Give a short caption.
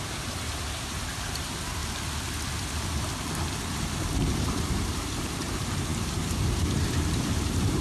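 Rain mixed with hail falling: a steady hiss with a few sharp ticks.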